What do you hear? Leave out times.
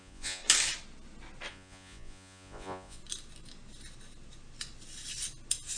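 Black 3D-printed plastic parts handled on a wooden table.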